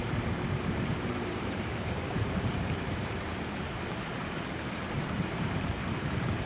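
Steady rush of water pouring down a small concrete spillway into the river, a bit noisy.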